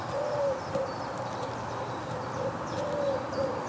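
Pigeons cooing, a run of short low notes repeating every half second or so, with faint chirps of small birds behind them.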